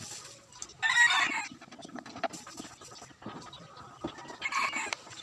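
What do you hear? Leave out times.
Chickens clucking.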